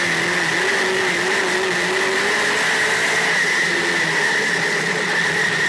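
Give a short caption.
Dirt modified race car's V8 engine at racing speed, heard from inside the car.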